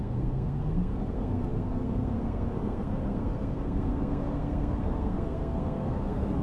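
Car driving at highway speed, heard from inside the cabin: steady road and engine noise. The engine hum rises in pitch over about half a second, a second or so in, holds at the higher pitch, then drops back near the end.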